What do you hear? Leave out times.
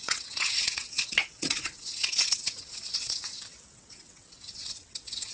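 Dry glitter-coated soap ball being crushed and crumbled between the fingers.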